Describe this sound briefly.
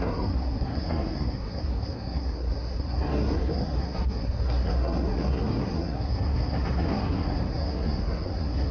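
Crickets trilling steadily, one continuous high-pitched note, over a constant low rumble.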